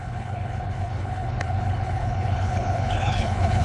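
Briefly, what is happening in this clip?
CSX diesel locomotive approaching, its engine rumble growing steadily louder.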